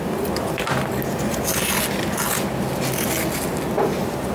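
A thin metal hand tool scraping and picking at sandy soil, with a few sharp clicks, one about a second in and another near the end.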